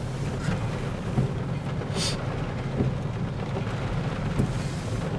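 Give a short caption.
Heavy rain drumming on a car's roof and windscreen, heard from inside the car, over a steady low rumble with scattered sharp ticks.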